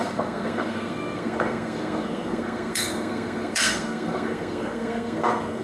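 A metal kitchen utensil scraping and clinking against a mixing bowl as butter is worked into flour for biscuit dough, with soft taps throughout and two sharp clinks about two and a half and three and a half seconds in, the second the loudest.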